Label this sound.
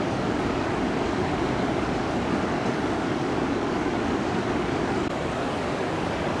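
ocean surf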